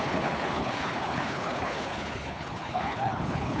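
Steady beach surf with wind buffeting the microphone, and a faint voice about three seconds in.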